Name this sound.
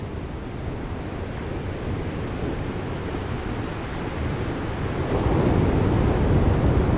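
ocean waves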